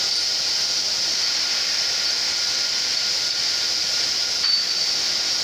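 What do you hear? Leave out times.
Loud, steady high-pitched hiss of industrial workshop noise with a faint steady whine underneath.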